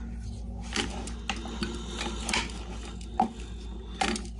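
A handful of sharp, irregular clicks and taps from AAA batteries being handled and pressed into an electric grinder's plastic battery holder. The loudest come about two and a half and three and a half seconds in.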